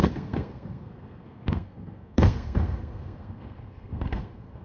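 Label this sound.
fireworks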